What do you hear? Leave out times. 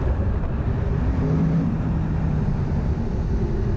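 Yamaha YZF-R1M's crossplane inline-four engine running continuously, its note holding fairly steady and drifting up and down with the revs.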